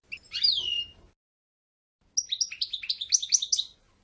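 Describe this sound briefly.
European goldfinch singing.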